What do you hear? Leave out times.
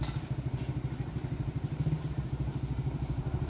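Diesel engine of a Mitsubishi Fuso 220PS 6x4 dump truck working under load as it crawls through deep mud ruts. It is a low engine throb that swells and eases as the driver works the throttle.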